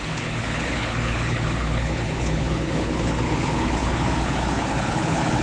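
Truck engine running with a steady low drone under a hiss, getting slightly louder toward the end as the truck approaches.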